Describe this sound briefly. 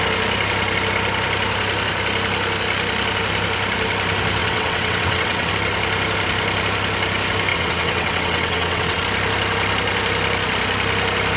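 Massey Ferguson 9500 tractor's diesel engine running steadily at a constant speed while the tractor pulls a plough through the field.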